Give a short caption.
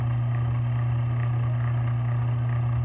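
Washing machine wash motor, wired through a wash timer, running with a loud steady electric hum.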